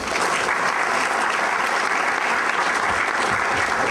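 Audience applauding, a steady sound of many hands clapping that starts suddenly.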